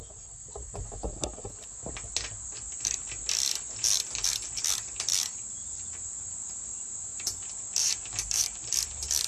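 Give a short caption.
Small socket ratchet clicking in quick runs as a bolt is tightened down into a spring nut inside steel strut channel. Behind it, a steady high drone of insects.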